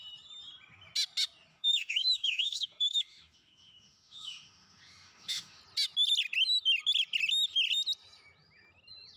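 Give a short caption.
Oriental magpie-robin singing.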